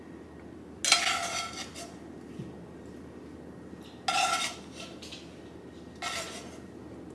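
A plastic spatula scraping and knocking against a copper-coloured nonstick frying pan as mushrooms are scooped out, three times, each with a brief ring of the pan.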